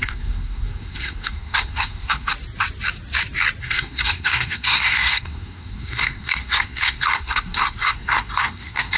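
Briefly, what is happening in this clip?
Quick clicking and scratching of a metal-tipped stylus digging pressed eyeshadow out of the pans of a plastic makeup palette, the powder crumbling.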